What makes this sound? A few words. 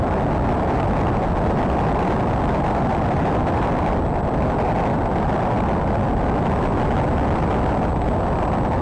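RC plane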